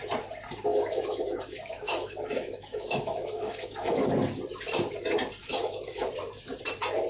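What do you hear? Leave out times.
Steel ladle stirring watery masala and rice in an aluminium pot, knocking and clinking against the metal.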